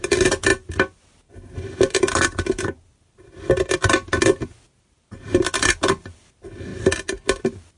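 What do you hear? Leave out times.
Knife blade slicing down through packed kinetic sand, each cut a short crunchy crackle.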